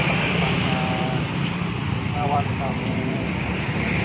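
Brief, indistinct snatches of a man's voice over a steady low hum of city traffic.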